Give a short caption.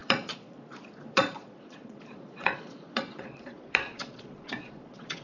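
Eating utensil clinking and scraping against a dish of food, a string of sharp, unevenly spaced taps.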